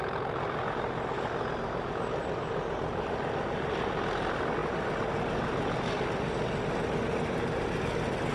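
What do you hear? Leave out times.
British Rail Class 37 diesel-electric locomotive approaching.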